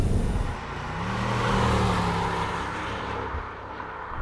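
Dinan-tuned BMW M550i's twin-turbocharged 4.4-litre V8 under power, through a Dinan cat-back exhaust. Loud wind and road rumble drop away in the first second, then a steady exhaust note swells and fades.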